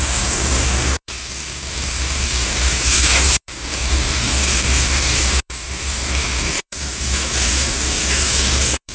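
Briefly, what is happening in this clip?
Salmon fillets sizzling on a commercial flat-top griddle: a steady frying hiss over a low hum.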